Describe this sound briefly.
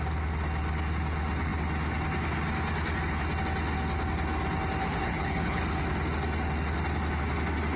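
EMD GP40-2 and MP15E diesel locomotives running as they approach and pass at the head of a freight train: a steady deep engine drone that grows louder as they draw near.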